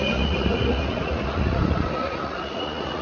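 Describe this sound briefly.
Busy outdoor curbside noise: a steady rumble of traffic with high squealing tones that come and go, and voices in the background.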